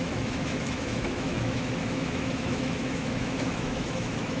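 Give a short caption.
Steady rain falling, with fine ticks of individual drops scattered through the even hiss.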